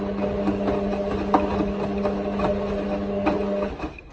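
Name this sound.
washing machine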